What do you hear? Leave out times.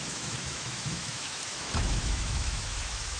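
Heavy rain falling steadily.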